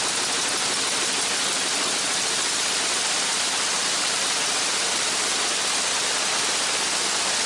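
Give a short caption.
Radial engine of a Spirit of St. Louis replica running steadily on the ground, heard as an even rushing noise from the engine and propeller blast with no change in speed.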